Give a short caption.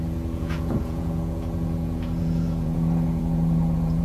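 Steady mains-type electrical hum from the shop's machinery.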